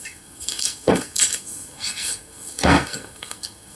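White plastic tube pieces of a Q-Snap embroidery frame handled and pushed together: a few light plastic clicks and knocks, with a sharper knock nearly three seconds in.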